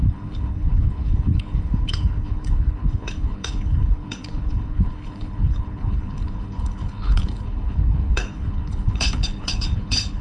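Metal spoons clinking and scraping on plates and a metal tray during a meal, as irregular clicks with a quick run of clinks about eight and a half seconds in, over a low steady rumble.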